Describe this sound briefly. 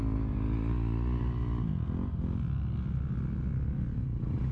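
Dirt bike engines idling, with the pitch rising and falling as the throttle is blipped.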